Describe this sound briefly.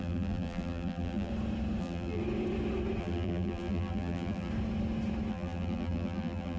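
Interior noise of a Kawasaki Heavy Industries C151 metro train braking to a stop at a station.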